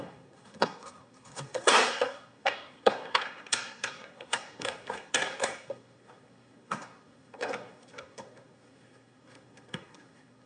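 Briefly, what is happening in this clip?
Irregular clicks, clanks and rattles of metal parts on a small Central Machinery bench belt sander being handled while the machine is opened and a new sanding belt is fitted after the old one broke. The sander's motor is not running.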